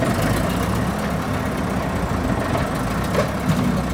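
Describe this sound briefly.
Case 1740 skid steer's engine running steadily while the loader arms lift, with a few short knocks.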